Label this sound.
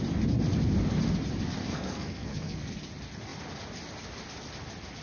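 thunder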